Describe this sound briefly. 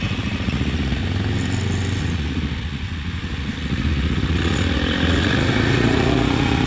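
Kawasaki Ninja motorcycle engine heard from the rider's seat, with wind rushing over the microphone. The engine note climbs as the bike accelerates, dips briefly a few times as it shifts.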